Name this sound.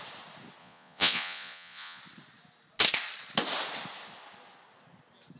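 rifle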